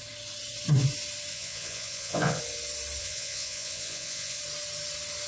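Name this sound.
sizzling food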